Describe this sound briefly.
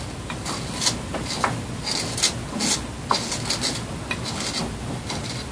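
Straight razor scraping through lathered stubble on the chin and jaw: a series of short, faint, irregular scratchy strokes.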